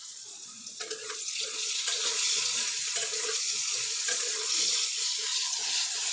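Potato pieces sizzling in hot oil in a metal kadai, the sizzle louder from about a second in. Scattered clicks come from a metal spatula stirring the potatoes against the pan.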